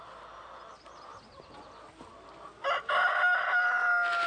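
Rooster crowing once, starting about three seconds in: a loud, long held call.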